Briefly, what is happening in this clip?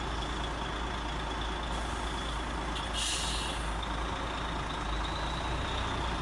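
Radio-controlled model truck running.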